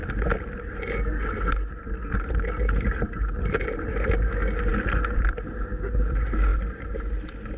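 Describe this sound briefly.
Mountain bike ridden over a rough, overgrown dirt track: a steady low rumble of wind and jolting on the camera microphone, tall grass swishing against the bike and camera, and frequent rattling knocks from the bike over the uneven ground.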